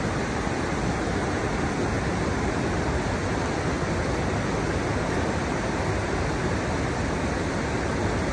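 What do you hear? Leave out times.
Steady rush of a shallow river pouring over the low steps of a stepped riverbed, an even continuous splashing with no breaks.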